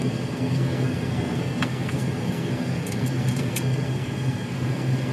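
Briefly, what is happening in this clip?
Pratt & Whitney Canada PW100-series turboprop and its propeller running steadily, heard from inside the ATR 72-600's cabin as a constant low drone with a steady hum.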